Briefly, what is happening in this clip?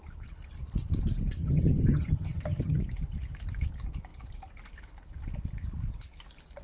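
Small submersible fountain pump throwing a jet of water that splashes and drips back into a shallow tub, its splashing rising and falling in loudness several times.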